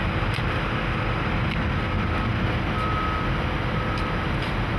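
Hydraulic excavator's diesel engine running steadily, with a reversing alarm beeping about once a second from about two seconds in, and a few sharp clinks.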